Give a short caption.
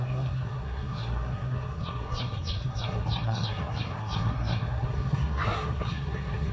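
Birds calling.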